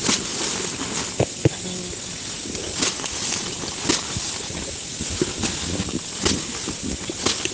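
Rice being threshed by hand: bundles of harvested rice stalks whacked down onto a woven mat to knock the grain loose. There are five sharp strikes at uneven intervals, a couple of fainter knocks between the first two, and a faint steady hiss underneath.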